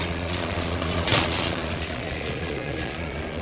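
Shopping trolley rolling and rattling over a store floor, with a brief louder clatter about a second in.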